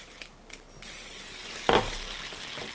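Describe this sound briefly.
Scattered light clicks of small items being handled.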